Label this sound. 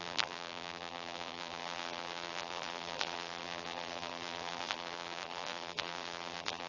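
recording noise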